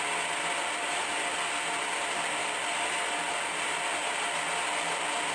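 Colchester Mascot lathe running fast with its feed gearbox driving both the feed shaft and the leadscrew: a steady gear hum with a beat, the sign that the gearbox is working fine.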